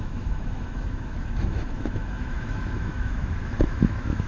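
Glass-bottom boat's engine running steadily with a low rumble and a faint steady whine. Two sharp knocks come close together about four seconds in.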